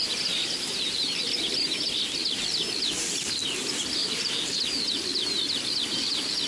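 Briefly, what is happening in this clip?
Wild birds chirping and twittering continuously in quick high notes, over a faint low murmur.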